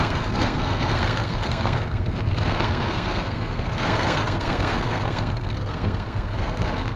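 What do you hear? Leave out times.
Moderately heavy rain drumming on the car's roof and windshield, heard from inside the cabin as a dense, steady hiss, with a low steady rumble underneath from the moving car.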